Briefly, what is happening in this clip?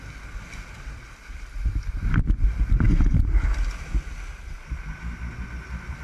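Wind buffeting the microphone over the steady low rumble of a sportfishing boat under way.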